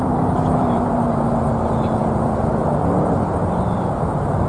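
A steady engine hum over outdoor background noise. Its pitch shifts a little over halfway through, then holds lower.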